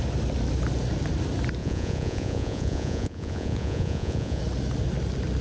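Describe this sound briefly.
Steady traffic and road noise on a wet street in the rain, with a low hum underneath and wind rushing over the microphone.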